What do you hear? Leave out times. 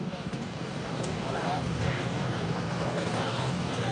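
A siren wailing.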